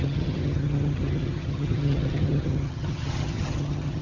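Mitsubishi Shogun 4x4 ploughing through deep floodwater, heard from inside the cabin: a steady low drone of engine and water, with the rush of spray thrown against the body and windscreen.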